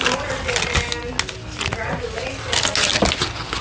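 Foil Pokémon booster pack wrapper crinkling as it is handled: quiet, irregular crackles.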